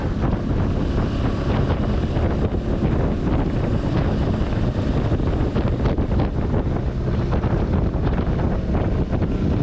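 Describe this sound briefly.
Motorcycle riding at a steady speed: wind rushing over the microphone, with the engine running steadily underneath.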